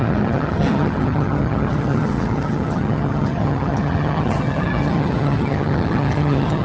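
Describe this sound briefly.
City street traffic noise, a steady hum of passing vehicles.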